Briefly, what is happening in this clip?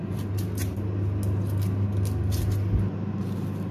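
Onion and garlic being peeled with a small knife over a stainless steel sink: scattered crackles and light clicks of papery skin and blade.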